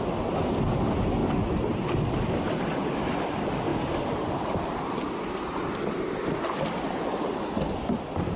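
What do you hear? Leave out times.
Shallow surf washing and breaking on a sandy beach, a steady rushing hiss, with wind gusting on the microphone.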